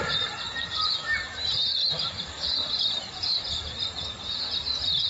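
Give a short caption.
A flock of silvereyes twittering: a steady stream of thin, high chirps.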